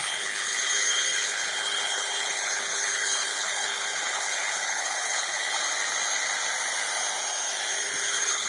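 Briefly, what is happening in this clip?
Electric sheep-shearing handpiece running steadily with a high motor whine as it cuts through the fleece.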